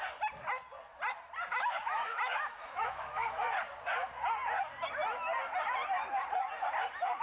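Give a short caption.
A pack of leashed hunting dogs yelping and barking excitedly, many short high calls overlapping without pause.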